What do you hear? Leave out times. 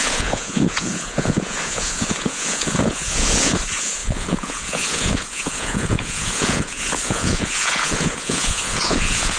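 Cross-country skis and poles crunching and swishing through deep snow in an uneven run of short strokes.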